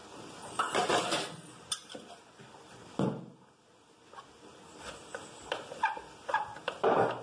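Kitchen clatter of metal pots, pans and dishes being handled: scattered knocks and clinks, with one sharp ringing knock midway and a quicker run of clinks near the end.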